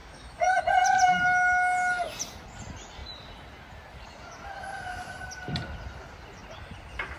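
A rooster crows once, one long call of about a second and a half, and a fainter crow follows a few seconds later.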